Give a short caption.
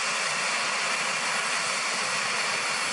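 Steady, unchanging turbine hiss and whine from a UH-60JA Black Hawk helicopter running during start-up, with the main rotor still stopped so there is no blade beat.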